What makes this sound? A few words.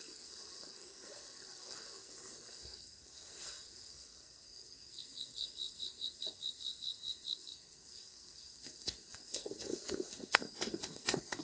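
footsteps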